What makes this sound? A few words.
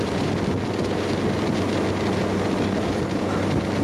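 boat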